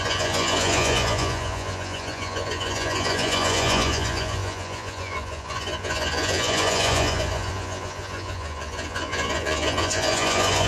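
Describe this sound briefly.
Old Zetor tractor's diesel engine running cold just after starting.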